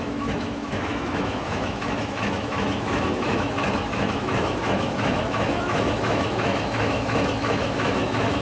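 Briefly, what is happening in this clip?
Chocolate single-twist wrapping machine running, its mechanism clattering in a fast, even rhythm over a steady hum.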